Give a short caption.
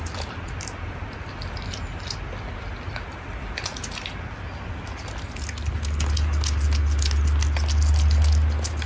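A masked palm civet chewing ripe melon: a run of small irregular clicks and smacks from its eating.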